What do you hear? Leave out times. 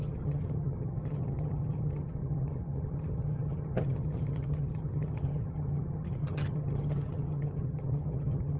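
Steady low rumble of a car driving, engine and tyre noise heard from inside the cabin.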